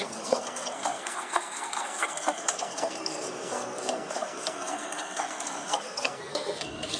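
Long metal spatula scraping and stirring semolina in a large iron wok, a rapid, uneven run of scrapes and clicks against the pan.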